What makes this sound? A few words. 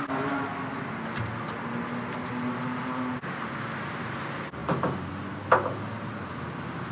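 wooden frame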